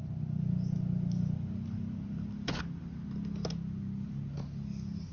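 Mother cat purring steadily while her kittens nurse, a low pulsing rumble, with three sharp clicks about two and a half, three and a half and four and a half seconds in.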